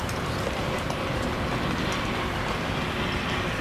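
Steady low rumble of outdoor background noise, with no single clear event standing out.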